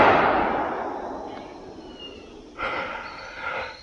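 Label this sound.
shotgun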